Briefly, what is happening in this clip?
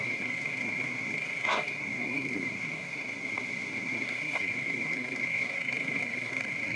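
Steady insect chorus, crickets trilling at one high pitch.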